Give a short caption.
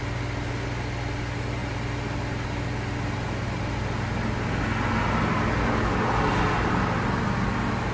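Steady hiss of white and pink noise over a low, constant hum.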